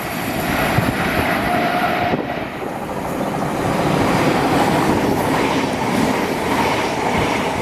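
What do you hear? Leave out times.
Passenger trains, among them an LNER Azuma, running through stations at speed one after another: steady wheel-on-rail running noise and rushing air, with a steady hum at times. The sound changes suddenly several times as one train's pass gives way to the next.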